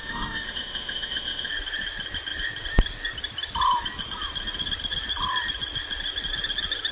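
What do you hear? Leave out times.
Night chorus of frogs and insects: two steady high-pitched trilling bands.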